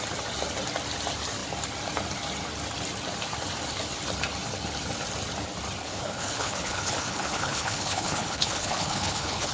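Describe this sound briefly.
Onions, capsicum and green chillies cooking in oil with soy sauce and vinegar in a nonstick pot on a medium gas flame: a steady sizzle and bubbling, with a few light clicks as fried chicken pieces go in and the spoon touches the pot.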